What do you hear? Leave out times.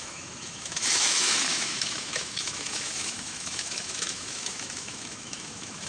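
Leaves and stems rustling as plants are pulled and pushed aside in dense undergrowth.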